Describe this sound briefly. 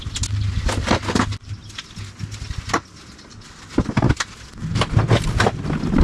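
Knocks and clatter of kayak fishing gear being handled.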